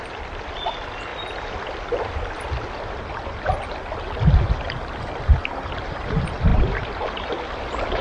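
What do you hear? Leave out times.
River water running over a shallow riffle, a steady rushing hiss.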